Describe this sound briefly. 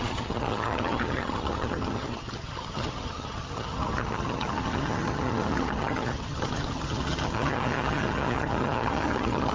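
Mountain bike rolling over a rough trail: steady tyre and wind noise with frequent small knocks and rattles.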